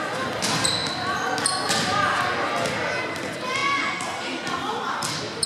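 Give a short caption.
Indoor volleyball play: the ball struck by hands and hitting the hardwood gym floor in sharp smacks, with shouting voices of players and spectators echoing through the hall and a few short high squeaks.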